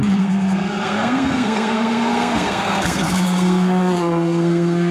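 R5 rally cars' turbocharged 1.6-litre four-cylinder engines run hard on a stage. The engine note rises and dips a few times, then holds at high, steady revs as a car passes close.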